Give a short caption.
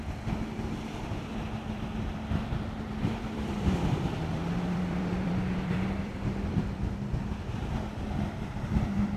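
Surf breaking and wind buffeting the microphone, over the steady drone of a jet ski engine out on the water.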